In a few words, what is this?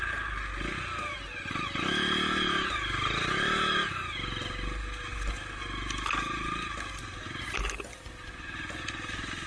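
dirt bike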